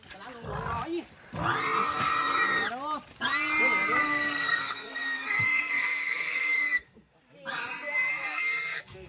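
A large domestic pig of over 80 kg squealing as several men hold it down: four long, high-pitched screams, the longest lasting about three seconds. These are a restrained pig's distress squeals.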